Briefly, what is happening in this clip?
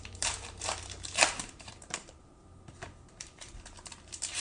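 Cellophane wrappers of Panini Mosaic cello packs crinkling and tearing open, with trading cards clicking and sliding against each other as they are sorted.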